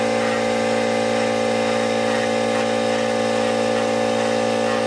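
Dremel rotary tool running steadily at constant speed, its sanding drum grinding into cured clear epoxy to open up and sand out a trapped air-bubble void.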